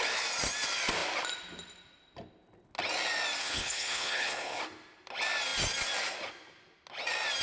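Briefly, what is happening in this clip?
Cordless metal-cutting circular saws cutting through thin steel electrical conduit.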